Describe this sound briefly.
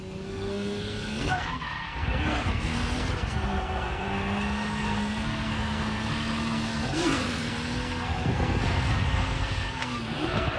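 Nissan 180SX engine running hard, heard from inside the cabin while drifting, its pitch dipping and climbing several times with throttle and shifts, over a steady screech of tyres sliding sideways.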